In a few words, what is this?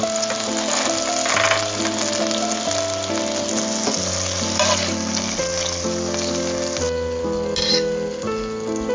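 frying food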